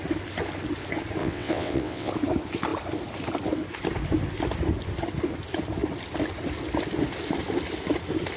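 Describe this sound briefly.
A palomino mare's hooves splashing steadily through shallow floodwater as she walks, a dense run of irregular sloshes and splashes.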